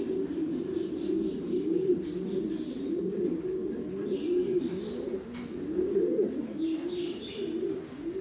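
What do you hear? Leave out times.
Many Buchon Gaditano pouter pigeons cooing together in a loft, a steady overlapping chorus, with short high chirps now and then.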